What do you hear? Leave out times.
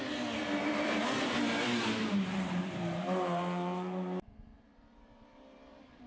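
Rally car engine driven hard, its pitch climbing and dropping again and again through gear changes as it comes closer and gets louder.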